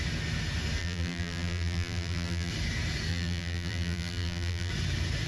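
Steady background noise: a constant low hum with an even hiss over it, unchanging throughout.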